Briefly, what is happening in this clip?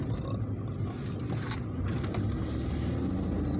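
1993 Ford Explorer's 4.0 L OHV V6 running steadily as the truck is driven.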